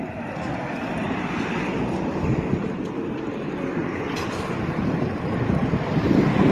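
Steady rushing noise of a bicycle ride: wind on the phone's microphone and the tyres rolling over tiled paving. It grows louder near the end and then cuts off suddenly.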